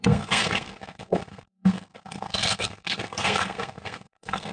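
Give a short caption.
Two people biting into and chewing watermelon slices: wet, crunchy bites and juicy chewing in irregular bursts.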